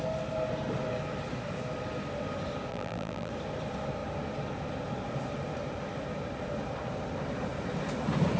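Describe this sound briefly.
Kawasaki C751B metro train heard from inside the carriage while running.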